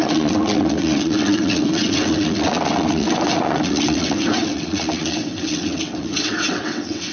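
Commercial front-load washer drum spun by hand, chattering and rumbling on worn-out drum bearings. It is loud for about five seconds, then slowly dies away as the drum coasts down.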